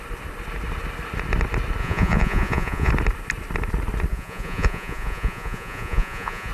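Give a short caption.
Mountain bike riding down a rough dirt trail: a steady low rumble of tyres on dirt and wind on the microphone.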